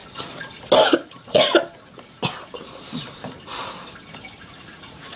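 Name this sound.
cough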